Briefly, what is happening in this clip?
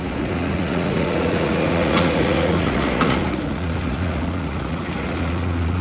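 Diesel dump truck engines running at a steady idle.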